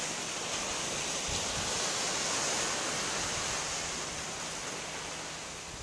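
Steady wash of sea surf on a beach, with a low rumble of wind on the microphone.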